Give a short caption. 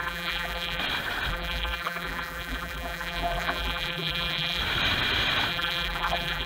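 Kayak moving through choppy lake water: waves splashing and slapping against the plastic hull in a steady wash, with occasional light knocks.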